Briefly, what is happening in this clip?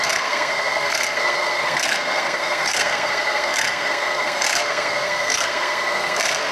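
Slitting saw on a vertical milling machine cutting a screwdriver slot in a screw head.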